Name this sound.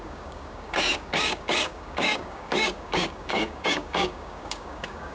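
hand saw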